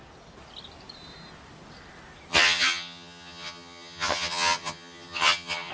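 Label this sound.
air rifle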